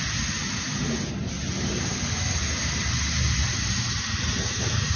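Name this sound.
spray gun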